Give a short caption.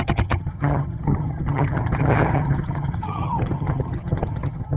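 Paintball markers firing long, rapid strings of pops.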